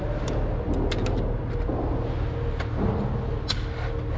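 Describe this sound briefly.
Scattered sharp clicks and small knocks from a Thule roof-rack crossbar clamp being handled and pushed into the bar end.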